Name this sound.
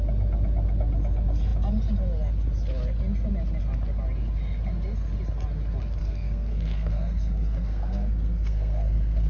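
car engine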